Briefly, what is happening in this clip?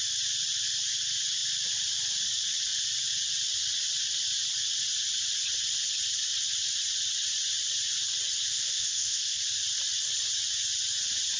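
Steady, loud, high-pitched insect chorus droning without a break.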